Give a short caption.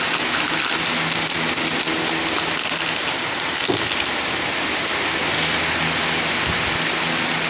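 A Shih Tzu chewing and tugging at a plastic snack wrapper, which makes irregular crinkles and sharp crackles.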